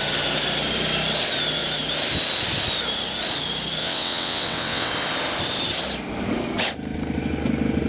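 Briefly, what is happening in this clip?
Electric chainsaw cutting a log.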